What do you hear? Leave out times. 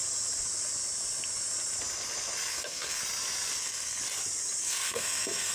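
Chicken liver and vegetables sizzling in a wok as they are stir-fried, a steady high hiss, with a metal spatula clinking and scraping against the pan at irregular moments.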